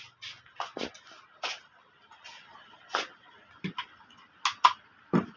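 Handling noise: about a dozen irregular clicks and knocks, the sharpest pair near the end, over a faint steady hiss.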